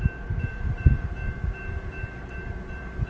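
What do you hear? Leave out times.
Railroad crossing bell ringing steadily as the crossing gates come down.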